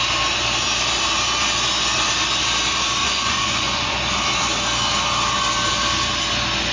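Vertical panel saw's circular blade cutting down through a thin sheet of composite panel board, a steady, loud saw noise as the saw head is drawn along the cut.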